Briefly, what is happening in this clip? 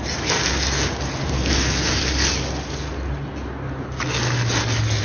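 A hand weeder, a small hoe-and-fork garden tool, scraping and chopping into dry soil in irregular strokes, tearing weeds out by the roots.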